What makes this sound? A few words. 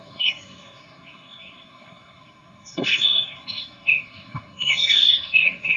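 bird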